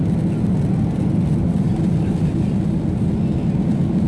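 Steady low rumble of jet engines and airflow heard inside the cabin of a Ryanair Boeing 737 as it climbs after takeoff.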